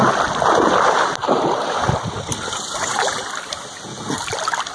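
Wind and water noise around a small boat on a river, uneven and gusty near the start, with a single sharp click about one and a half seconds in.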